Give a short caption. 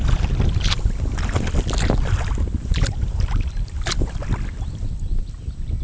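Wind buffeting the microphone in a steady low rumble, with irregular splashes of water from kayak paddle strokes through shallow water.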